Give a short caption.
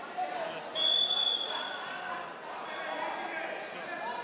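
Arena crowd talking and shouting throughout, with three short blasts of a referee's whistle.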